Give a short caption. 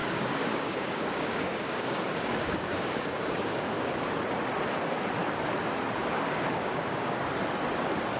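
Fast mountain stream rushing in white water, loud and steady, heard from close above while crossing it on a log footbridge.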